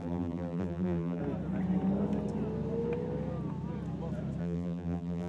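Ferrari 512 TR's flat-twelve engine running on the track, its note rising about two seconds in as it pulls through a corner, with voices talking over it.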